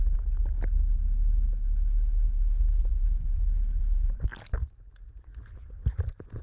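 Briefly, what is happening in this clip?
Crab pot being hauled up by hand aboard a small boat: knocks and clatter of rope and gear over a low rumble.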